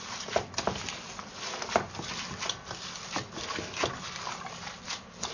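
Gloved hands kneading seasoned minced meat in a stainless steel bowl: irregular soft squishes and slaps, about one or two a second.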